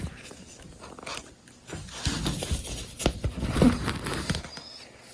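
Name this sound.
fabric rustling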